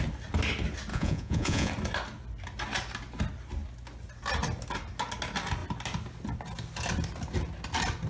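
Metal recessed light can being pushed and worked up into a hole cut in a drywall ceiling. Two sharp knocks come about a half and one and a half seconds in, then a run of light irregular clicks and scrapes.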